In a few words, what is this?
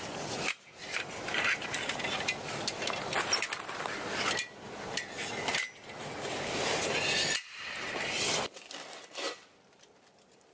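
hand saw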